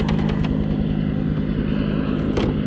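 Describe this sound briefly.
Boat engine running at a steady, unchanging hum, with a couple of short knocks.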